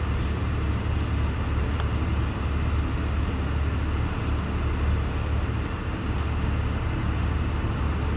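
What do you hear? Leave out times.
Steady low machine hum.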